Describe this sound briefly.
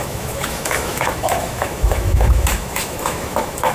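Wire whisk beating thick cake batter in a bowl.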